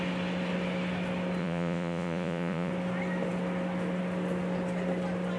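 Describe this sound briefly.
Steady low hum with a fainter higher tone over an even hiss, unchanging throughout; no hoofbeats or other distinct sounds stand out.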